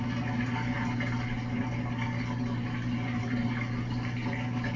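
Frigidaire stacked washer's drain pump running in the diagnostic test, a steady hum with the sound of water being pumped out of the tub.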